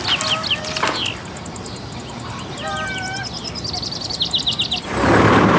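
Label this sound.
tractor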